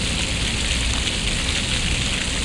Sachsenhausen-Nord, Frankfurt am Main, Deutschland - Frankfurt, Metzler Park, fountain
At a fountain inside the Metzler parc. The sound of the water fountains on a sunny summer day.
soundmap d - social ambiences and topographic field recordings